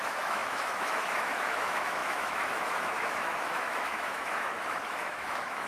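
Audience applauding: steady clapping that eases slightly near the end.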